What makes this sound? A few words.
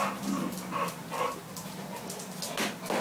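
dog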